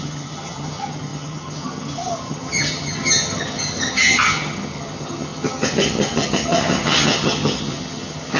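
Scratching and rustling as macaques shift about, with a few short high chirps a little past the middle and a sharp rustle just after them. A steady high insect whine runs underneath.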